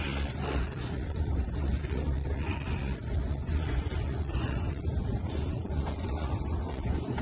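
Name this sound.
cricket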